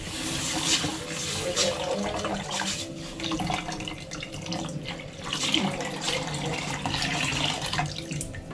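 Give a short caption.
Water poured from a plastic jug into a saucepan of flour browned in oil, splashing into the pan while a wooden spoon stirs the mixture.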